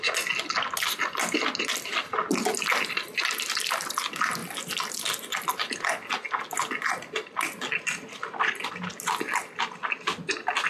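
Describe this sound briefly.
Close-miked mukbang eating sounds: wet chewing and lip-smacking on mouthfuls of spicy bibimbap, a fast, unbroken run of small wet clicks.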